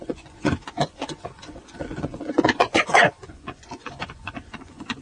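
Small metal bar clamps clicking and clattering as they are put on and tightened around a freshly glued wooden assembly, with light knocks of wood and metal parts. The clicks come irregularly, with the loudest cluster about three seconds in.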